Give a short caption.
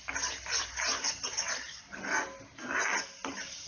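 A steel ladle repeatedly scraping and stirring a thick onion-tomato masala in a nonstick kadai, with light sizzling as the paste fries near the point where the oil separates.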